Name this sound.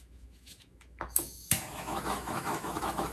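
rubbing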